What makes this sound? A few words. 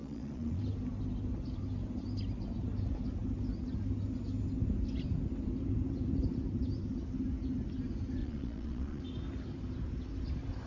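machine drone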